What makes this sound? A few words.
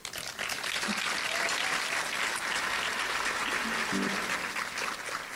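applause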